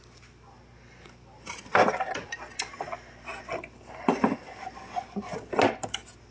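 Wooden sifter frames and the plywood vibration lid being handled: a run of irregular knocks and clatters of wood on wood, the sharpest about two seconds in and again near six seconds.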